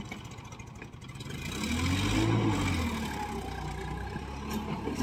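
New Holland 3510 tractor's three-cylinder diesel engine revving up and back down about one and a half seconds in, then running steadily under load as it tries to pull a fully loaded trolley stuck in wet sand. Two short clicks near the end.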